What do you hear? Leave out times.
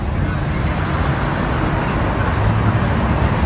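Street traffic noise.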